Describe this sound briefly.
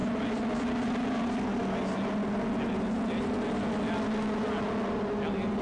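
A pack of winged mini sprint cars racing on a dirt speedway oval, their engines at high revs in a loud, unbroken drone whose pitch wavers up and down as the cars lift and accelerate through the turns.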